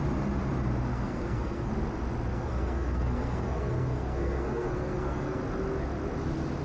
Ulica heroja Bračiča, Maribor, Slovenia - corners for one minute
one minute for this corner: Ulica heroja Bračiča 14
20 August 2012, ~21:00